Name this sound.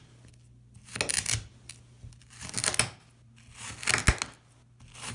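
sand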